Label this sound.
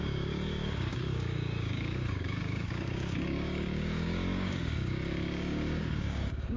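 motorcycle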